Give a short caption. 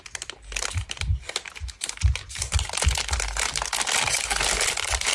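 Clear plastic packaging bag crinkling and rustling as it is handled and an item is pulled out.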